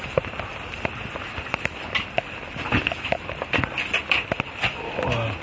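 Water dripping irregularly from the roof of a small underpass in many separate sharp drops, over a steady hiss of falling rain.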